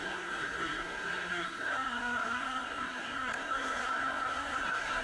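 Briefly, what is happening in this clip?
Dirt bike engine running under steady throttle, its note creeping slowly higher.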